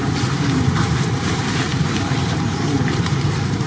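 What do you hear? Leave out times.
Dry fallen leaves crackling and rustling as baby monkeys scuffle and roll on the leaf litter, over a steady low background rumble.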